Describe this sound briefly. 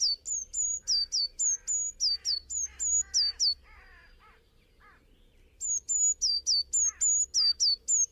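Songbirds singing.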